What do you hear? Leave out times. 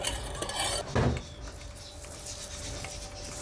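Steel kitchen utensils clinking and scraping: a flat spatula and a steel spoon working on a black tawa griddle, and steel bowls and a plate being handled. The clinks come irregularly.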